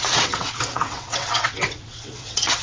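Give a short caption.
Clear plastic bag and foam packing crinkling and rustling as a boxed aluminium RC beadlock wheel is unwrapped by hand: a run of small crackles and taps.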